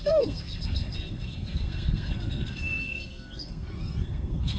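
Several birds singing and calling: fast ticking trills, a held whistle and rising whistled glides, starting with one loud, short, falling call. Wind rumbles on the microphone throughout.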